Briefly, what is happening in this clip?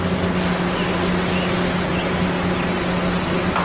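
A rag rubbing and buffing paste wax into a wooden lathe bed extension, a continuous scrubbing over a steady low hum.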